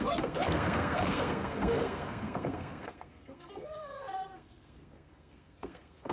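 Goat bleating once, one wavering call of about a second, about four seconds in. Before it, a loud, noisy scuffle for about three seconds; near the end, two sharp knocks.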